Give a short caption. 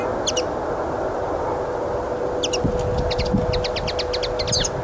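Small songbirds chirping and calling in short, scattered high notes.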